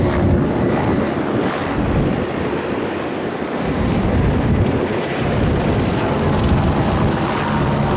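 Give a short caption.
A helicopter running loud and steady overhead, its drone slowly shifting in pitch as it moves.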